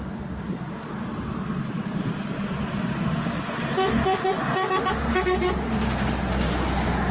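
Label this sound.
truck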